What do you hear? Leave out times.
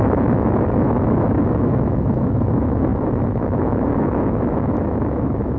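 Long, low, continuous rumble of a nuclear test explosion, slowly fading away.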